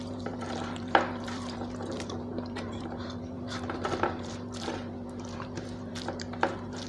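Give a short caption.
Someone eating by hand: chewing and crunching mouthfuls of rice and fried vegetables, with scattered short clicks and smacks from fingers on a steel plate, over a steady low hum.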